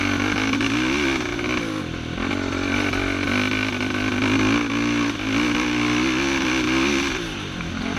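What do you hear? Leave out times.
Racing ATV engine revving up and down over and over as the quad is ridden hard through a course.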